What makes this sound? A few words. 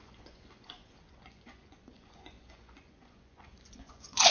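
chewing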